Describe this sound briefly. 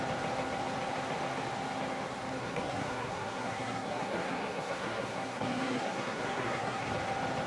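Steady street traffic noise with an engine running.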